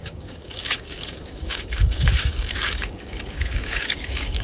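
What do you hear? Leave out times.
A small wrapper crinkling and tearing as it is opened by hand, in irregular crackling rustles with a few soft handling thumps.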